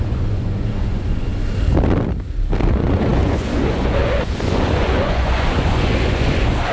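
Loud rush of wind at the open door of a small single-engine jump plane in flight, buffeting the microphone, with the engine and propeller droning underneath. The rush drops briefly about two seconds in, then comes back.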